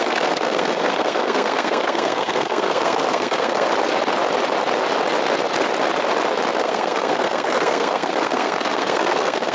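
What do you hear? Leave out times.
Running sound inside a JNR KiHa 40 series diesel railcar at speed: a steady, dense rattling rumble of the wheels on the rails under the car, with its diesel engine pulling.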